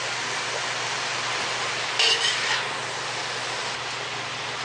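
A utensil stirring and tossing vegetables in a cooking pan over a steady hiss, with one louder clatter of the utensil against the pan about two seconds in.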